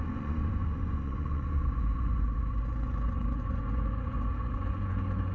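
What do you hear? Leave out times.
Scooter engine running at a steady pitch.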